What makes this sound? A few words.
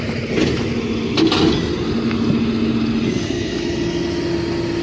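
vehicle engine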